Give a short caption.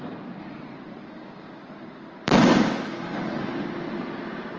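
Aerial firework shells bursting.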